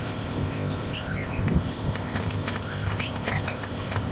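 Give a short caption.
Outdoor ambience of small birds calling over a steady low background hum.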